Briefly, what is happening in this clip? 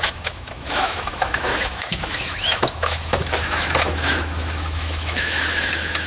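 Scattered light clicks and taps from hands handling a large soundbar and its removed grille on a countertop, over a low steady hum.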